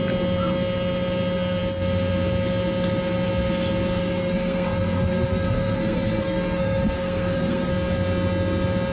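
Steady electrical hum with a constant mid-pitched tone, under faint clicks and rustles of paper stickers being handled. One sharper click comes about six and a half seconds in.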